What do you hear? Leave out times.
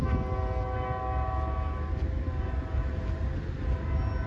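Multi-chime freight locomotive horn sounding three long blasts, the last the longest, over a steady low rumble.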